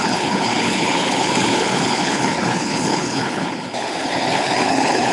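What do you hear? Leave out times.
Lumps of charcoal clinking as they are dropped into the firebox of an antique coal-fired clothes iron, a string of sharp separate knocks.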